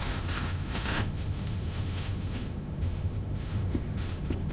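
Plastic cling film crinkling and rustling as it is peeled off a bowl of proofed dough, densest in the first second or so, then fainter scattered rustles.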